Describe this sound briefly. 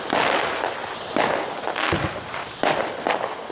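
Lesli 'Kippenvel' (Goose Bumps) ground fountain firework burning.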